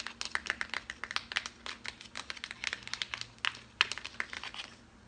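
Long acrylic fingernails tapping and scratching on the spines of a stack of hardcover books: rapid, irregular clicks with a short lull near the end.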